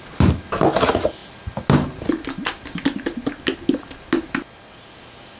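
Plastic silicone-rubber bottles being handled: knocks and clicks as they come out of a cardboard box and are set down and opened, with a sharp knock about one and a half seconds in and a run of small clicks after it. The clicks stop about four and a half seconds in, leaving only faint hiss while the thick silicone pours silently.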